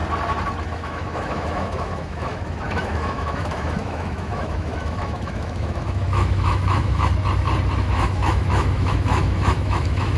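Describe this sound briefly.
Vintage tractor engines running as the tractors drive slowly past, among them a large early steel-wheeled, chain-drive tractor.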